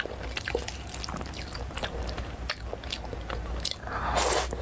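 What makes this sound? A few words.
eating noodles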